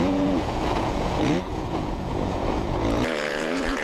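Motocross bike engine revving up and down as the rider rides the dirt track, heard through an onboard camera with a heavy low wind rumble. About three seconds in, the low rumble drops away and the engine sound carries on without it.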